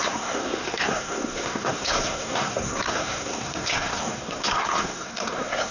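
Shallow river water splashing and sloshing in irregular strokes, about one or two a second, over a steady high hiss.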